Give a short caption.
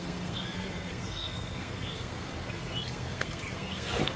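Shovel blade reached into shallow pond water and dragged through it, giving small splashes and sloshing.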